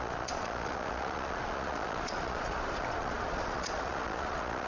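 Three light, sharp metallic clicks, spaced out, as a piston ring is worked onto a Honda GX160 piston by hand, over a steady low hiss.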